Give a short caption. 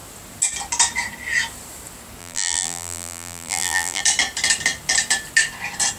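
Spoon stirring in a glass, clinking against it in several short bursts.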